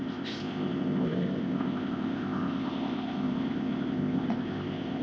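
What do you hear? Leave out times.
Suburban commuter train passing close by: a loud steady hum over the rumble of the coaches running past.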